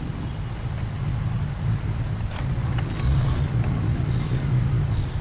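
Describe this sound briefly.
Insects calling.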